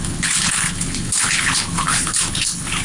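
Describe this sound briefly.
Green mussel shells clattering against each other and a metal pot as they are stirred with a metal ladle: many quick, irregular clicks and clacks.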